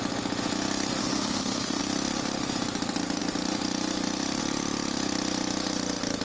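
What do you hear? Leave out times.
George Punter 'Simple Simon' 25cc water-cooled four-stroke miniature engine running steadily.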